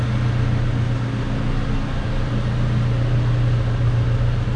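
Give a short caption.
A Toyota Land Cruiser Prado 150's 2.7-litre four-cylinder petrol engine idling steadily, a low hum that swells and fades a little.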